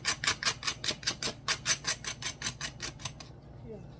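A knife blade scraping the charred black layer off a slice of burnt toast: quick, even rasping strokes, about six a second, that stop about three and a half seconds in.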